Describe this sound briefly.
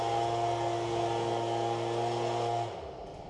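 Handheld leaf blower running steadily at one speed.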